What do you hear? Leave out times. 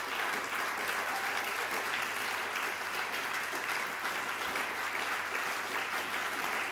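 Audience applauding steadily after a dance performance, a dense patter of many hands clapping, with a faint low hum underneath.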